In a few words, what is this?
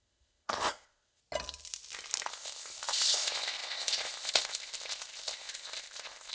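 crackling noise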